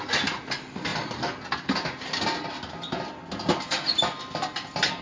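Metal clinking, rattling and scraping as the wire guard and top of a DuraHeat kerosene heater are lowered and fitted back into place: a string of irregular small clicks.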